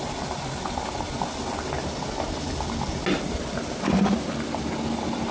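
Potato and rice-flour tikkis deep-frying in a kadhai of hot oil, the oil sizzling steadily with light crackles. Two sharp knocks come about three seconds in and again a second later.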